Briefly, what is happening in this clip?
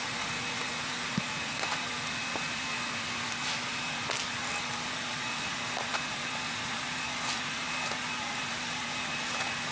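Utility knife cutting commercial carpet along a metal straight edge.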